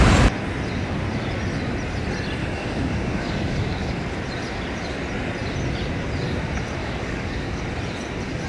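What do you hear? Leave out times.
Street traffic with a motor vehicle's engine running close by.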